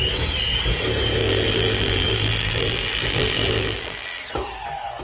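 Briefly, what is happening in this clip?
Electric hand mixer beating softened cream cheese in a metal bowl.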